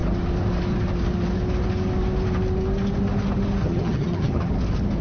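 Touring race car's engine running hard at high revs, heard from inside the cockpit over loud road and wind noise. Its pitch holds steady, creeping up slightly, then drops a little about four seconds in.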